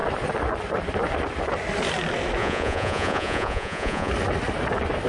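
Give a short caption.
Small motorcycle engines running as the bikes ride along a road, with steady road and wind noise and no speech.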